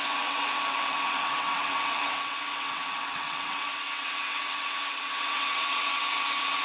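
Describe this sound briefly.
Hair dryer running steadily, blowing hot air to heat-shrink a cellophane diaphragm tight.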